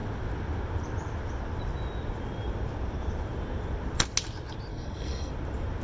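Magpie Hunter Light slingshot fired once: a sharp snap of the flat bands on release about four seconds in, followed a fraction of a second later by a second click. A steady low outdoor rumble lies underneath.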